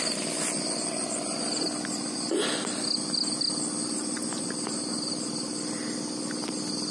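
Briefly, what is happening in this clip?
Insects chirping.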